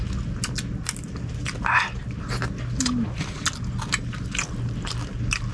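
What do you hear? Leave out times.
A dog whining and whimpering to beg for food.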